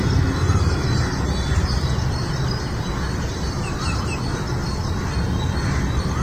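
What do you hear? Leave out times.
Birds calling and chirping over a steady low city rumble.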